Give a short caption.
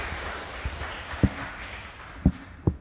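Congregation applauding in a church, the clapping fading away.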